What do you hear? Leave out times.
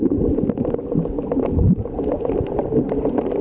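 Underwater sound picked up by a submerged camera: a steady, muffled rush and gurgle of moving water, with scattered sharp clicks throughout.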